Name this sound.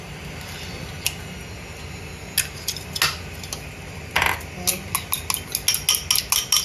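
chopsticks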